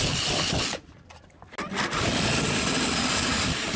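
Handheld power drill boring a twist bit into wood, running steadily. It stops for under a second about a second in, then drills again.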